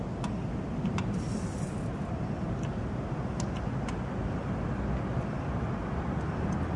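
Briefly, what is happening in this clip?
Steady low hum of running equipment, with about eight sharp clicks scattered through it as a computer mouse is clicked.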